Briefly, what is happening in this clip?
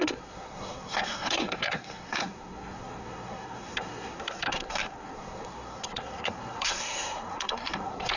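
Irregular metallic clicks and knocks from the parts of a Columbia Grafonola table-top gramophone being handled, including its speed regulator lever.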